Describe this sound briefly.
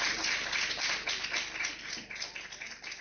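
Audience applauding.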